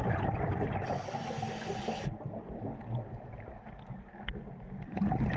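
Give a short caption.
Scuba diver breathing underwater through a regulator.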